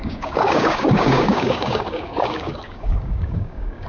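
A hooked snook thrashing and splashing at the water's surface beside the boat, loudest for a second or two near the start, with a couple of short sharp splashes later.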